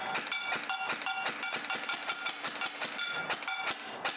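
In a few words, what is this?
airsoft gun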